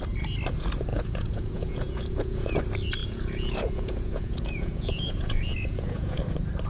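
Close-miked chewing, with wet mouth smacks and small clicks, as a mouthful of food is eaten. Short falling chirps of a bird come and go faintly in the background.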